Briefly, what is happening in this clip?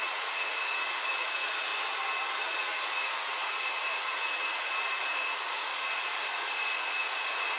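Handheld hair dryer blowing steadily, a constant rush of air with a thin high whine running through it.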